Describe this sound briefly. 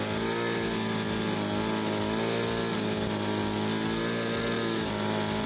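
Gladiador Pro two-stroke brush cutter running steadily at high speed, its nylon line head spinning in grass; the engine note wavers slightly as it works.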